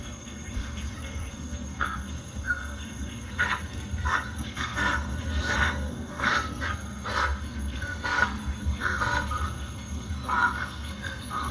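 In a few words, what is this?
heron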